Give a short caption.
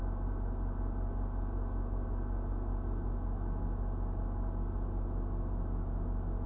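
Steady, low engine drone with a few constant tones over it, unchanging throughout: an engine idling at rest.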